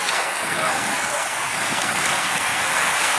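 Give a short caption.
A bunch of racing bicycles passing close by.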